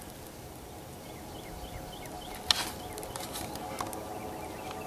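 Dry twigs snapping and brush crackling as someone pushes through burned undergrowth, the sharpest snap about two and a half seconds in, over a faint steady hum.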